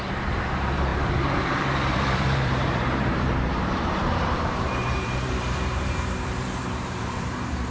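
Road traffic: a motor vehicle's engine hum with tyre noise, swelling a second or two in and then easing off.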